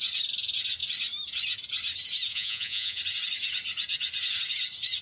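Many small birds chirping and chattering at once in a dense, continuous high-pitched chorus.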